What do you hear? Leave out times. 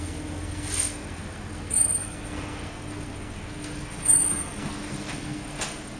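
A 1972 Haushahn passenger elevator, modernized by Schindler, in motion, heard from inside the car.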